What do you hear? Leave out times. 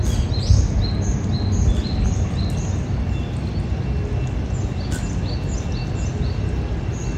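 Small birds chirping over and over against a steady low background rumble, with a few sharp clicks.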